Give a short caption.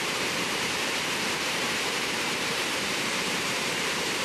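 Lúčky waterfall, a travertine cascade, rushing steadily into its pool in an even, unbroken roar of water.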